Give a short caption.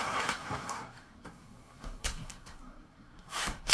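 Trading-card packaging being handled and opened: irregular crinkling, tearing and rustling of wrapper and cardboard, with scattered light clicks and knocks.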